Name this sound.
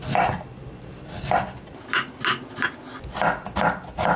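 knife chopping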